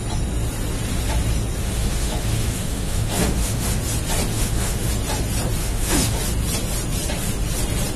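Whiteboard duster wiping marker writing off a whiteboard: faint, repeated rubbing strokes, a few a second, clearer from about halfway.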